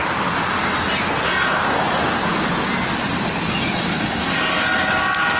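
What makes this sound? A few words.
train horn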